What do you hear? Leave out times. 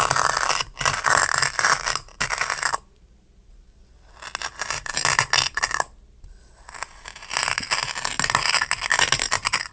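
A glass dish grinding against a sand-coated glass jar: gritty crunching and scraping of glass on glass with sand between.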